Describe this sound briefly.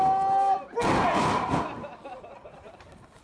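A long drawn-out yell.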